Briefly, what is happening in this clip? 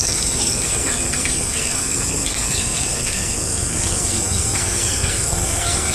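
Rural outdoor ambience.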